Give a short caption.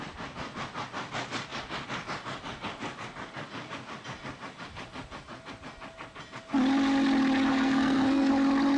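Norfolk & Western Class J No. 611 steam locomotive approaching under power, its exhaust chuffing in a rapid, even beat that grows louder.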